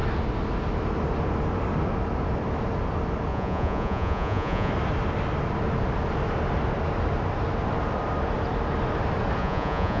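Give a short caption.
Steady vehicle and road noise from travelling along a city street, with a constant low hum underneath.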